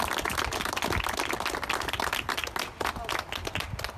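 An audience applauding. The clapping thins out to a few scattered last claps near the end.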